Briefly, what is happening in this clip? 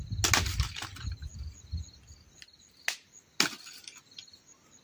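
Dry firewood cracking and knocking.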